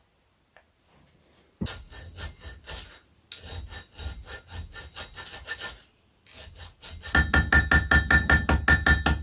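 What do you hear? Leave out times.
Small hammer tapping quickly on a copper pin set through a reindeer antler sheath tip, peening it over against a steel anvil rail. First comes a softer run of taps.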